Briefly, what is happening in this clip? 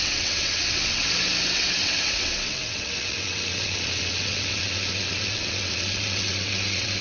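Car engine running.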